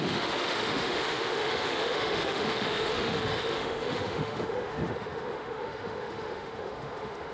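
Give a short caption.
Container freight train hauled by a diesel-electric locomotive crossing a steel girder bridge: steady rumble of the engine and wheels.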